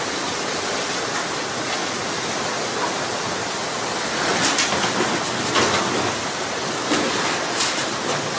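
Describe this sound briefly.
Floodwater rushing in a torrent through a street, a steady roar with scattered sharp knocks.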